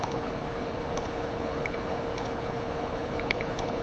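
Computer mouse clicking: several faint, short clicks at uneven intervals as items in a list are selected, over a steady background hum and hiss.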